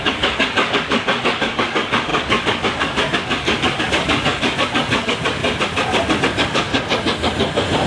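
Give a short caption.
Steam locomotive 60163 Tornado, a three-cylinder Peppercorn A1 Pacific, running at speed with a fast, even beat.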